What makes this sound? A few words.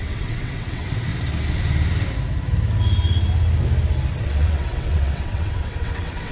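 rumble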